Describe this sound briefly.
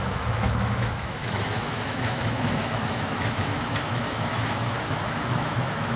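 OO gauge model locomotive hauling coaches along the layout track.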